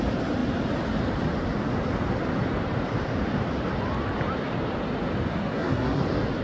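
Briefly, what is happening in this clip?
Small waves breaking and washing up onto a sandy beach: a steady, even rush of surf.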